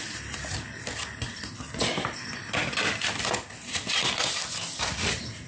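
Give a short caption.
Handling noise close to the microphone: scattered clicks, knocks and rustles as hands fiddle with something.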